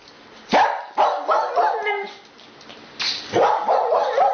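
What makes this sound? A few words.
dog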